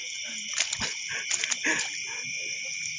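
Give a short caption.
Steady high chorus of night insects.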